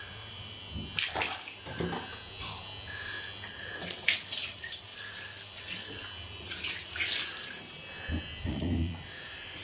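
Water poured from a cup and splashing in a bathtub while a hairless cat is washed by hand, in irregular bursts that start about a second in.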